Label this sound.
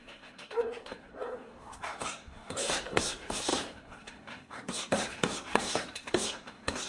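punching bag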